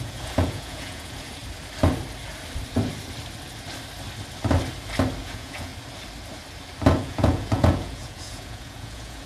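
Egg sauce of scrambled egg, tomato, onion and fish sizzling in hot oil in a frying pan. A spoon stirs it, scraping and tapping against the pan about nine times at uneven intervals.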